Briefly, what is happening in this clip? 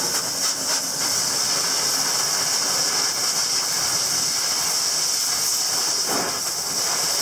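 Cutting torch hissing steadily as it burns out the steel center of a sprayer wheel rim.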